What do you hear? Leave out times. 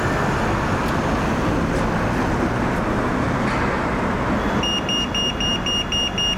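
City street traffic noise.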